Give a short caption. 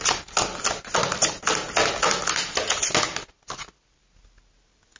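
A deck of cards being shuffled by hand, the cards slapping together in fast runs of clicks: two long bouts with a short pause between.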